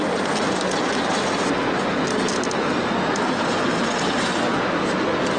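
Steady background hubbub of a busy exhibition hall, with scattered small clicks and crunches.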